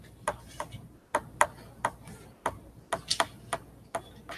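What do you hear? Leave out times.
Stylus tapping and scraping on a writing surface as words are handwritten.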